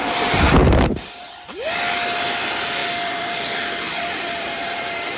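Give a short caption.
The 50 mm electric ducted fan of an Eachine F-18 RC jet spinning up fast to a high, steady whine over a rushing hiss.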